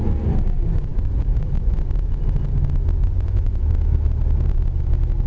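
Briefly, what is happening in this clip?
Gillig transit bus under way, heard from inside the passenger cabin with no HVAC running: a steady low engine and road drone that shifts in pitch a few times.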